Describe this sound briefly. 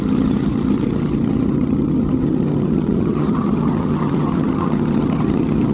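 Briggs & Stratton LO206 single-cylinder four-stroke kart engine running hard, its pitch dropping and climbing again several times.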